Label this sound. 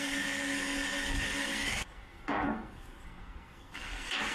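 cordless drill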